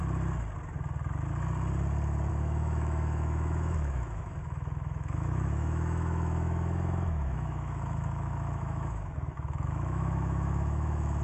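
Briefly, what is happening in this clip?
1967 Triumph Bonneville T120R's 650 cc parallel-twin engine under way, heard from the rider's helmet. The engine note drops and rises again several times as the throttle is closed and reopened.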